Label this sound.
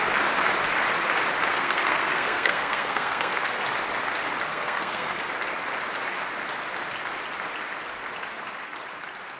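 applause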